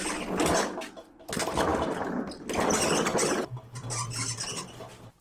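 An old refrigerator being pushed and walked across concrete, its metal cabinet and loose parts rattling and scraping in two long stretches. A short low hum follows near the end.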